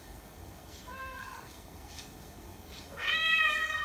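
Small house cat meowing twice, calling out as it searches for its owners: a short, quieter meow about a second in, then a louder, longer meow from about three seconds in that falls in pitch at the end.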